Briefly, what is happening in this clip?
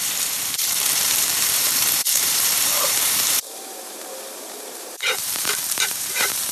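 Shrimp of the woods mushrooms frying in butter in a pan, a steady sizzle with scattered light clicks of stirring.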